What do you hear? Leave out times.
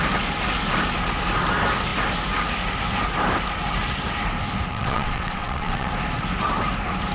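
Steady wind rumble on the microphone of a moving rider, with a constant hum from the ride underneath it.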